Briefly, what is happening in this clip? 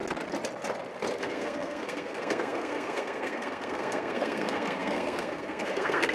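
Lawnmower being wheeled along hard ground.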